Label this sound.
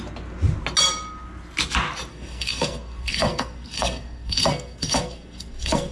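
knife chopping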